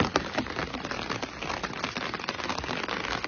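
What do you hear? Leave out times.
Rain falling on a clear plastic umbrella overhead: a dense, steady spatter of drop hits.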